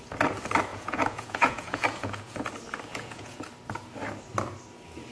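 Plastic spoon clicking and scraping against a small plastic tub while stirring a slime mixture, in quick irregular taps that thin out near the end.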